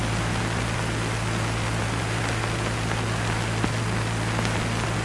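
Steady low hum and hiss of an old film soundtrack, with one faint click about three and a half seconds in.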